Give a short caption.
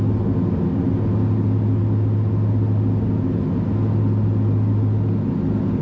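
BAe Jetstream 41's turboprop engines, heard from inside the cabin, running with a steady low drone.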